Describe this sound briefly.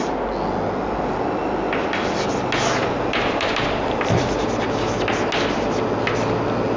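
Chalk writing on a chalkboard: scattered short taps and scrapes as the letters are drawn.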